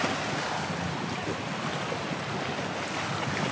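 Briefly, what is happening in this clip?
Wind rushing over the microphone, with water lapping along the waterfront.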